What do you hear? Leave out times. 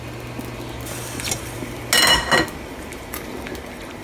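Metal kitchen tongs clinking against a ceramic bowl and the rim of a metal pan as raw shrimp are lifted into a pot of broth.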